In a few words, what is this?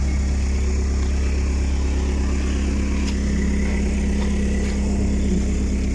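excavator engine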